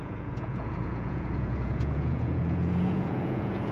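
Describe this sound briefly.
Engine and road noise inside a lorry's cab while driving, growing louder as the vehicle builds speed.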